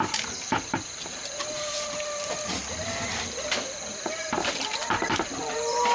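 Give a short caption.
Steady high-pitched insect chirring.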